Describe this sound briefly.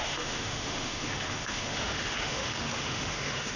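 Fish frying in hot oil in a pan: a steady sizzle with scattered crackling pops.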